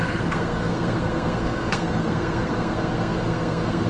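Steady room hum like a fan or appliance running, with a single light click about two seconds in.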